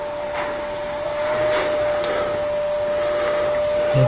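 A steady whine held at one pitch, with a few faint light clicks.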